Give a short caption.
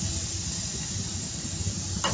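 Pesto-marinated shrimp sizzling on a hot barbecue grill, a steady hiss with a low rumble underneath.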